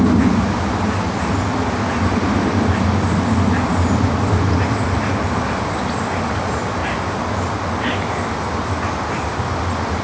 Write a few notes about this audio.
This is the sound in a clearing in the Glen of the Downs, of different birds, aeroplanes and the traffic on the N11. There was a road protest in this nature reserve at which I briefly lived in the Autumn/Winter of 1997 and we had a reunion this year to mark 20 years since the first protest tent went up. I also returned to the Glen one Autumn in the early 00s to re-record my vivid memories of having lived there, all of which were writ in sound. You can hear how loud the road is. Recorded with sound professional binaural microphones and an R-05.